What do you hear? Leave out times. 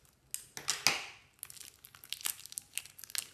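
Slime and its plastic piping bags being handled, stretched and cut by hand. Scattered short crackles and rustles.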